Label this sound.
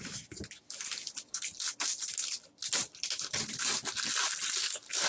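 foil wrapper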